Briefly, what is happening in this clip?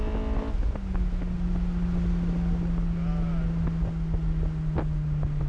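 Honda S2000's high-revving four-cylinder engine through a J's Racing 60RS cat-back exhaust, heard from the open-top cabin on a full-throttle pull.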